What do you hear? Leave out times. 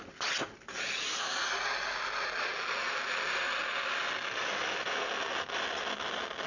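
Marttiini Little Classic's stainless steel blade slicing through a sheet of paper, a run of quick separate cuts, each a short rasp.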